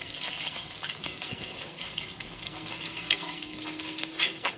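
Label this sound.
sizzling fish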